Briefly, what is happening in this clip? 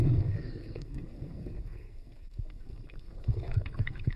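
Muffled underwater sound through a camera's waterproof housing: water rushing and gurgling past.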